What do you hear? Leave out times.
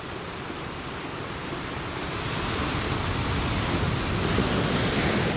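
Ocean surf.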